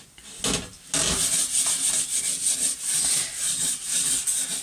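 A scourer scrubbing the wet glass panel of an oven door in quick back-and-forth strokes, giving a steady rasping scratch. Two sharp knocks come about a second in.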